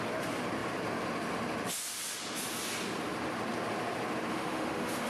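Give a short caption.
A 2019 Ferrara Igniter fire engine runs loudly as it pulls out of the station bay.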